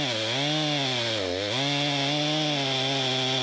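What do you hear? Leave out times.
Chainsaw cutting up a fallen tree.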